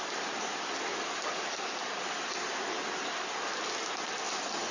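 A crisp fried pumpkin fritter being torn apart by hand: soft crackles and tearing over a faint steady hiss, with the sharpest crackles about four seconds in.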